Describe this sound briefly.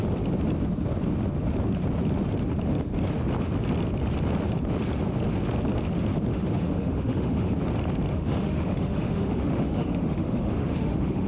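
Steady wind rumble on the microphone mixed with road and tyre noise from a car driving at speed on a highway.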